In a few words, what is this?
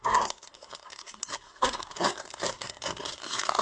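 card pack wrapper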